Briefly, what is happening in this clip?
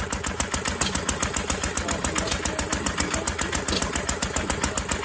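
Antique stationary engine running at a steady, rapid beat, belt-driving an air compressor that pumps up an air tank.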